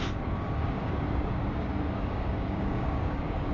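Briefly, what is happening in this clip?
Keihan 8000 series electric train running along the line, heard from the front car: a steady low rumble of wheels on rail, with a few sharp clicks along the way.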